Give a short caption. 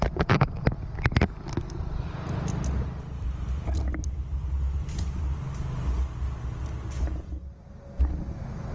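Chainsaw revved up and down a few times.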